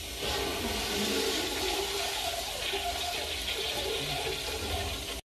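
A toilet flushing: a rush of water that grows louder about half a second in and cuts off suddenly near the end.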